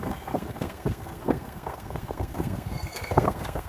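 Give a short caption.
Wind noise on the microphone of a camera riding on a moving bicycle, mixed with the steady rattle and dense small clicks and knocks of the bike rolling over pavement.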